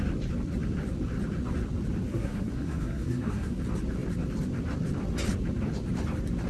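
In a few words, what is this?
paintbrush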